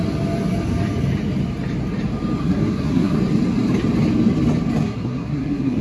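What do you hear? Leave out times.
SBB double-deck electric train, a Bombardier FV-Dosto, accelerating out of the station past the platform.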